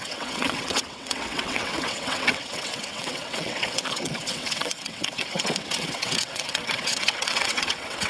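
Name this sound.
mountain bike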